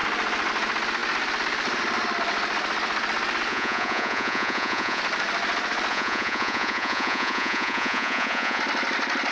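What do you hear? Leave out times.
Single-cylinder diesel engine of a công nông two-wheel tractor running close by, a fast, steady chugging.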